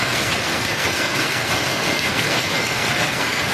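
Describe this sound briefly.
Many power looms weaving cloth together in a weaving shed: a loud, steady, dense mechanical clatter, with a faint steady high tone running through it.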